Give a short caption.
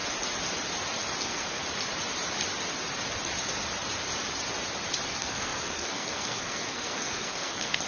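Steady rain falling on a fish pond, leaves and wet paving, an even hiss scattered with many small individual drop impacts.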